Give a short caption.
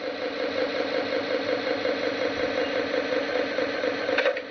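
Simulated engine sound from the Proto-Sound 2.0 speaker of an MTH RailKing Galloping Goose O gauge model railcar, running steadily as it moves slowly along the track.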